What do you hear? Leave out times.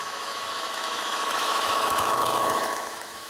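Model FA diesel locomotive with a DCC sound decoder running along the track, its small onboard speaker playing diesel engine sound over the wheel and motor noise.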